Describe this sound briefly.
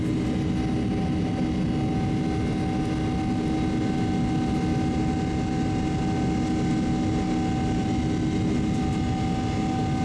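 Inside the cabin of a Boeing 777-300ER on takeoff: its GE90-115B turbofan engines running at takeoff thrust, a loud steady noise with a steady whine over the rumble of the wheels on the runway.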